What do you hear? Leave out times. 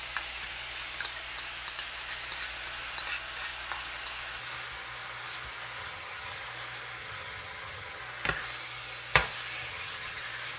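Beef slices and vegetables sizzling in a frying pan while a metal spoon stirs them.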